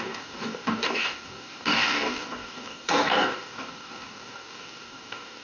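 A cat scrambling about inside a wooden cat house, its paws scuffing and scratching on the wooden floorboards. A little over two and a half seconds in there are two sharp knocks, the loudest sound.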